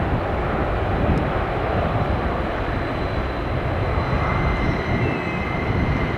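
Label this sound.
jet engine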